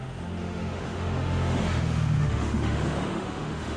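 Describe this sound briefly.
Street traffic.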